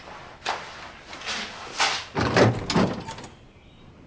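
Footsteps on a wooden floor, then a house door being unlatched and pulled open, with the loudest knocks and clatter about two to three seconds in.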